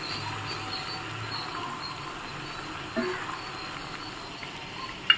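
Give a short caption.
Potato bondas deep-frying in oil in an iron kadai, a faint steady sizzle.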